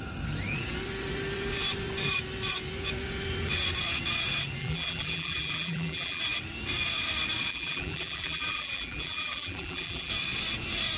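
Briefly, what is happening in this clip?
Rasping strokes of a hand tool worked back and forth over a motorcycle's aluminium crankcase, flattening a welded repair.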